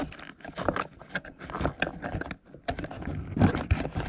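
Irregular light clicks and scrapes of angled metal tweezers being worked under a small metal push clip on a plastic post, prying at it.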